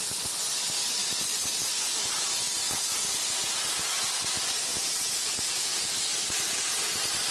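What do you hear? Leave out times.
TESI 40 Eco Line sodablaster nozzle blasting baking-soda abrasive with compressed air onto weathered wood, a loud steady hiss.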